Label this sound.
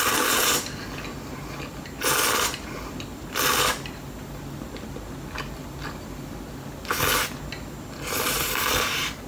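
eating noodles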